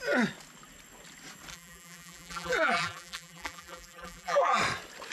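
A man's voice giving three short vocal sounds, each falling in pitch, about two seconds apart; no chainsaw is running.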